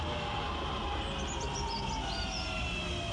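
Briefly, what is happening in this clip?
Northern Class 323 electric multiple unit arriving and braking to a stop at the platform: its motors whine, falling slowly in pitch as it slows, over a rumble of wheels on rail that grows louder as it draws alongside.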